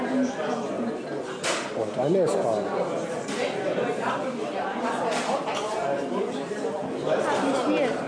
Waldgeist, Eiserne Hand, Wiesbaden
Ausruhen + speisen nach der Pilze-Suche